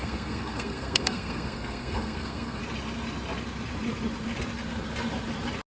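Tricycle's motorcycle engine running steadily on the move, heard from inside the sidecar, with two sharp clicks about a second in. The sound cuts off suddenly near the end.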